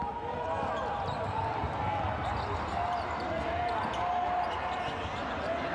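Live basketball game sound: many overlapping voices from the crowd and court, with the ball bouncing on the hardwood. It starts abruptly and holds steady.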